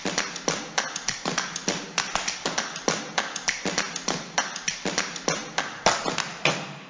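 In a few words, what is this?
applause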